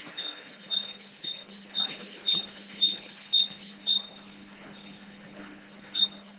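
A small songbird singing a repeated two-note phrase, a high note then a lower one, about two phrases a second, breaking off briefly past the middle. A steady low hum runs underneath.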